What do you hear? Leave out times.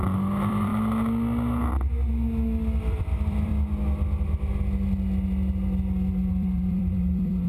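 Kawasaki ZX-7R's 750cc inline-four engine heard onboard at track speed over steady wind rush.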